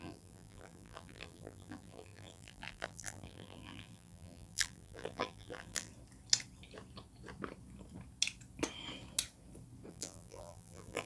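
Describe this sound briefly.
Close-miked mouth sounds of a person chewing oat fufu and bitterleaf soup: irregular wet clicks and smacks of chewing.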